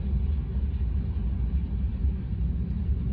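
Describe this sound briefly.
Freight cars of a CSX local freight train, tank cars and covered hoppers, rolling past over the rails: a steady low rumble.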